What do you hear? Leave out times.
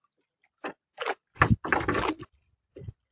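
Wet nylon gill net being hauled by hand over the side into a wooden outrigger boat: irregular short bursts of rustling and splashing with brief pauses between pulls.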